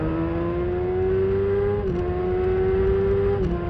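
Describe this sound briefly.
2004 Yamaha R1's inline-four engine at speed over constant wind rush: the revs fall slowly through a corner.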